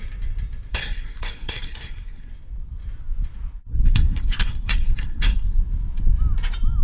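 Metal clicks and clatter as a folding aluminium camp table is assembled: a perforated metal mesh shelf slid into place under the top, then a steel rod side bar fitted to the table's end, with a busy run of clicks about halfway through. A steady low rumble runs underneath and grows louder partway through.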